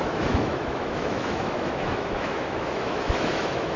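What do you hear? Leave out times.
Steady rushing noise of wind, with a few brief low thumps.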